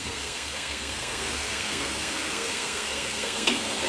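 Vegetables frying in a steel kadai over a gas flame, sizzling steadily. A light clink of the spatula against the pan comes near the end.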